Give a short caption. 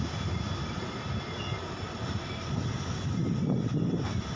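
Freight train of flat wagons loaded with lorries passing close by on the adjacent track.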